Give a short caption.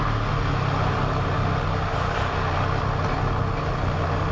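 Triumph Street Triple R motorcycle's inline three-cylinder engine running while riding, with steady wind rush over the microphone.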